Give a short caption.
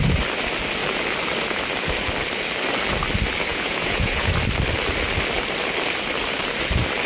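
Steady rain falling on a wet path, puddles and fallen leaves, with many distinct drop ticks through an even hiss.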